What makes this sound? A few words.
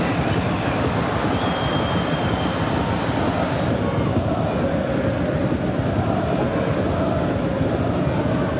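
crowd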